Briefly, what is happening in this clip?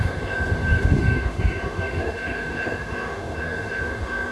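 Railroad crossing warning bells ringing steadily beside a stopped freight train of tank cars that is blocking the crossing, over a low rumble.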